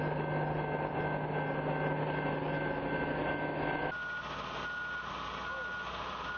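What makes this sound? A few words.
reversing alarm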